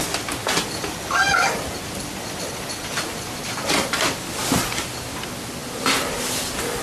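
A cat gives one short meow about one and a half seconds in, with a few soft knocks and rustles later on.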